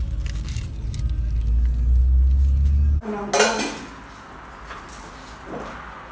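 Steady low road rumble inside a moving car's cabin, cutting off suddenly about halfway through. Then a stainless steel pot and its lid clank and ring once as they are handled, followed by a few small clinks.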